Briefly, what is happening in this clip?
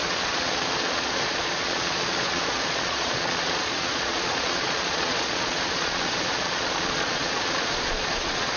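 Steady rush of stream water tumbling over rocks into a pool.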